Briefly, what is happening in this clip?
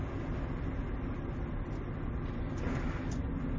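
Steady engine and road noise of a car on the move, starting just after a brief break in the sound.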